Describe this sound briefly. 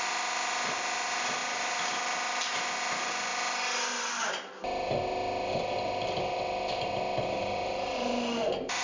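Hydraulic press's pump motor running steadily: a loud whine made of several steady tones, with faint clicks.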